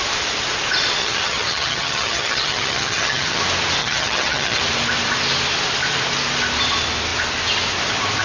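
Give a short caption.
Steady hiss with a dense, even patter of tiny ticks, like light rain.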